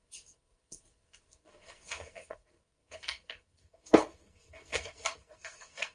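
Scattered rustling, clicks and knocks of objects being handled and moved out of sight, with one sharp knock about four seconds in.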